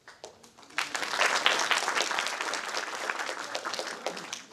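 Audience applauding. A few scattered claps start it, it swells to full clapping about half a second in, and it fades away near the end.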